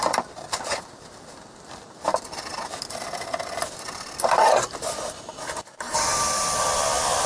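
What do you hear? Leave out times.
Clicks, knocks and rubbing from metal parts being handled.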